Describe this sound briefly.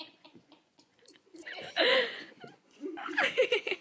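Human laughter in about four bursts.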